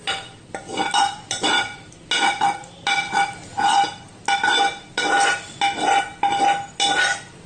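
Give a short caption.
Metal spoon scraping and tapping against a pan and a stainless-steel bowl while cooked noodles are transferred, each stroke giving a short ringing metallic clink.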